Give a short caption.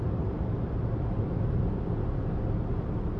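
Car driving along a road: a steady low rumble of engine and tyre noise, without changes.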